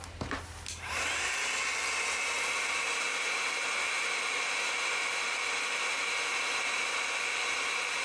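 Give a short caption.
A few light clicks.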